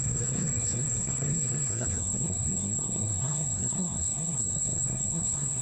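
Insects singing one steady, high-pitched note over a low rumble, cutting off suddenly near the end.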